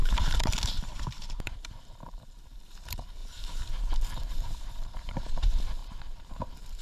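Wind buffeting an action camera's microphone during a fast run in powder snow, with the hiss and crunch of skis through the snow. Sharp knocks and clicks come through now and then, the loudest about half a second in.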